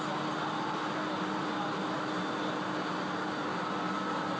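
Aoimori Railway 701-series electric train running steadily along the line, heard from inside the carriage: an even rumble of wheels on rail with a faint steady hum.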